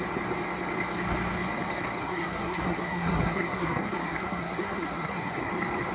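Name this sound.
truck engine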